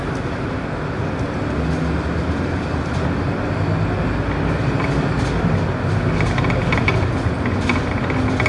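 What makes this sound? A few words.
bus engine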